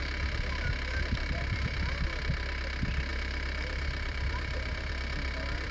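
A vehicle engine idling steadily, with scattered short low thumps.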